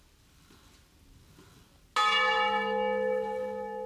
Soundscapes > Urban
Subject : Recording the church bells in Gergueil. Date YMD : 2025 August 31. Sennheiser MKE600 with stock windcover. P48, no filter. A manfroto monopod was used. Weather : Probably windy and a not far from raining. Processing : Trimmed and normalised in Audacity.